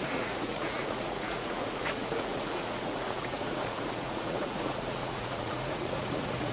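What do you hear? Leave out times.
Steady outdoor noise across a pond at night.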